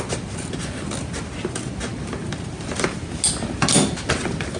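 Scissors snipping into a cardboard box and the box being handled: a run of faint clicks and rustles, with two louder sharp clicks about three and a half and four seconds in.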